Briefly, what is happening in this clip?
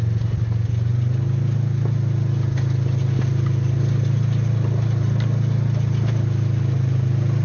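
A side-by-side UTV's engine running steadily at low speed on a dirt road.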